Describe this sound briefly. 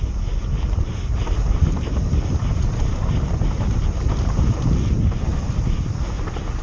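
Wind buffeting the camera's microphone as a mountain bike descends fast on a dirt trail, over a steady low rumble of tyres on the ground. Short rattling clicks from the bike run through it.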